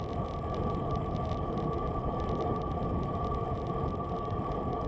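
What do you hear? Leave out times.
Wind rushing over a bike-mounted action camera's microphone while riding at about 22 mph, with road and tyre rumble underneath and a steady, high-pitched whistle.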